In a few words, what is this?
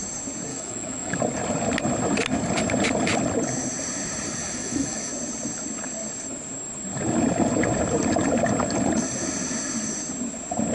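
scuba regulator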